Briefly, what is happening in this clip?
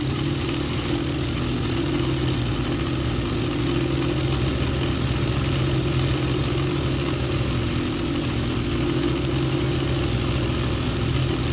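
RANEW 130 zigzag embroidery machine running steadily as it stitches free-motion embroidery, a steady hum.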